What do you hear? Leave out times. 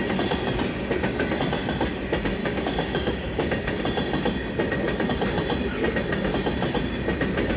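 Freight cars of a Union Pacific manifest train rolling past steadily, with a continuous rumble and rattle and wheels clacking over the rails. A thin, steady high-pitched tone runs through it.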